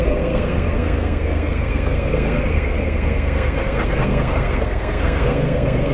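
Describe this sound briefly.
Adventure motorcycle riding steadily along a gravel road: the engine runs with small rises and falls in pitch, under wind and tyre noise.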